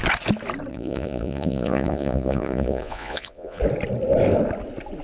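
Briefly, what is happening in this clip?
Sea water splashing over the camera as it is dipped under the surface.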